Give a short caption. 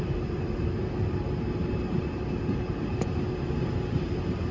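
Gwangju Metro Line 1 electric train running between stations, heard inside the passenger car.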